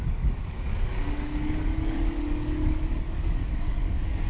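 Motorcycle riding on the road, with wind buffeting the camera microphone throughout. The engine note comes through and rises slightly for about two seconds in the middle.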